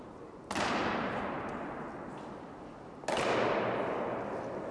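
Honour guard's boots stamping on a stone floor in unison in a slow ceremonial march step, twice, about two and a half seconds apart. Each stamp rings on in a long echo that fades slowly.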